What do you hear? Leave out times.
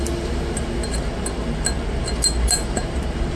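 Scattered small clicks and clinks of a hand tool against a glass champagne flute as the vinyl stencil is picked off the etched glass.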